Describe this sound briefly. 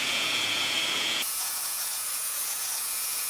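Electric hand mixer running, its beaters whipping cream and cream cheese in a stainless steel bowl.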